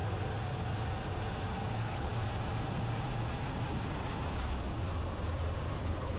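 Motorcycle riding at a steady speed through a rock-cut tunnel: the engine running evenly under dense wind and road noise, heaviest in the low end.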